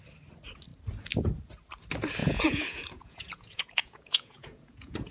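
A child chewing gum close to the microphone: irregular wet clicks and smacks of the mouth.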